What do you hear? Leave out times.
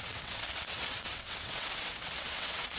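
Lit fuse burning, a continuous fizzing crackle of tiny sparks with a few brief dips.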